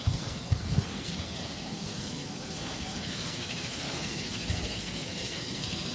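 Baking soda fizzing as lime juice is squeezed onto it in a small bowl: a faint, steady hiss of bubbling, with a few soft low knocks in the first second.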